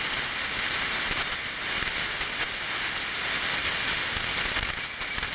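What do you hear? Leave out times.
Shortwave receiver static on the 75-metre amateur band at 3.880 MHz AM with no station transmitting.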